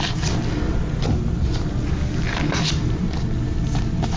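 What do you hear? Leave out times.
Foil trading-card pack wrappers crinkling and tearing as gloved hands open packs of Bowman baseball cards and handle the cards, a run of scattered crackles and clicks with a few sharper snaps.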